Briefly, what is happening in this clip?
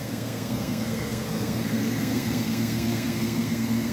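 Steady low machine hum.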